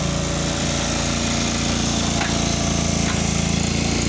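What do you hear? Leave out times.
John Deere 425 lawn tractor's engine running steadily.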